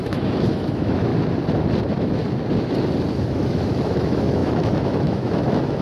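Steady wind rush buffeting the microphone of a camera carried in a moving vehicle, with the vehicle's road and running noise underneath.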